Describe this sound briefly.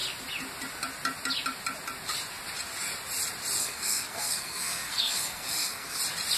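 Fingertips rubbing wet paint across a stretched canvas in quick back-and-forth strokes.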